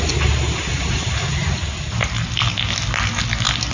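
A faint steady hiss of steam from a pressure cooker's vent, then, from about two seconds in, irregular crackling and popping of beef pieces frying in oil in a pan as a metal spoon stirs them.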